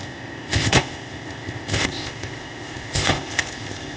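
Kitchen knife slicing a wedge of green cabbage into strips on a plastic cutting board: four separate cuts about a second apart, the last one, past three seconds in, the loudest.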